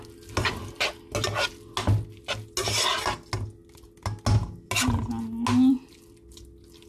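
Metal spoon stirring and scraping macaroni and shredded cheese in a cooking pot: irregular clinks and scrapes against the pot that stop about five and a half seconds in.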